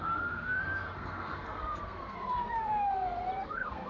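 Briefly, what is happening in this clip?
An emergency vehicle siren sounding over the town.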